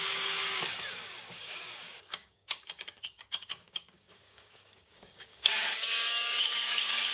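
Cordless drill-driver driving screws into a birch plywood block: it runs steadily for about a second and then winds down. Sharp clicks and rattles of screws and small parts being handled follow, and the drill runs again from about five and a half seconds in.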